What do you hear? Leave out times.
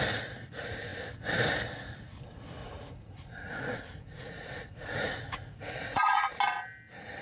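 A man's rapid, rhythmic breathing close to the microphone, short breaths in quick succession, as he works lug nuts off a wheel by hand.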